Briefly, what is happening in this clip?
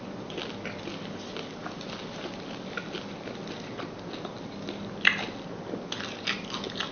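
Crunching bites and chewing on crispy deep-fried salted pork knuckle. Sharp crackly crunches come at irregular intervals, with quieter chewing between them.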